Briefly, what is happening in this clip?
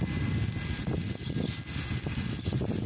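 Stick (shielded metal arc) welding: the electrode's arc crackling steadily and without a break as the weld is run.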